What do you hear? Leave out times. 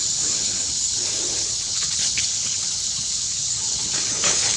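Steady high-pitched hiss of outdoor forest ambience.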